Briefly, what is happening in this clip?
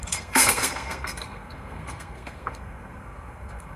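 A cat with stomatitis licking and chewing wet canned tuna from a plastic dish, making wet clicks and smacks.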